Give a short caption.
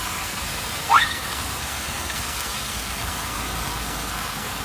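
Tiered fountain splashing steadily, its water pouring off the tiers into the basin.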